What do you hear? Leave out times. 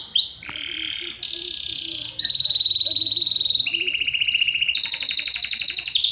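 Songbird singing: rapid, high-pitched chirps and trills in repeated phrases.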